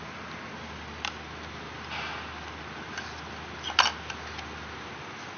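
A few light clicks and taps from a piston ring being handled up close to a magnifying lens, the loudest cluster about three and a half seconds in, with a soft rustle of handling a little after two seconds, over a steady low hum.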